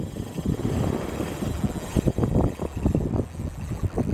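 Wind buffeting the microphone: a loud, low rumble that surges and drops unevenly with the gusts.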